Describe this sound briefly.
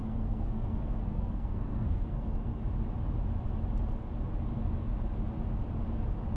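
Steady interior noise of a BMW 730d saloon cruising at speed: tyre and road noise with the 3.0-litre straight-six diesel running, and a steady low hum.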